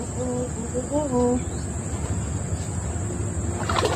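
Steady high-pitched insect chirring, with a short faint voice-like call about half a second in and a few soft clicks and rustles near the end.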